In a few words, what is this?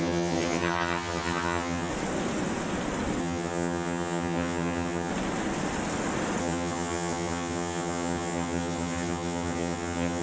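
rain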